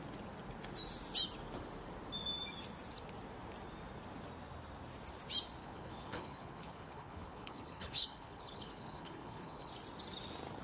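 A small songbird calling: three quick bursts of four or five very high, down-slurred chirps, about one, five and eight seconds in. Softer single notes come between them, and faint twittering near the end.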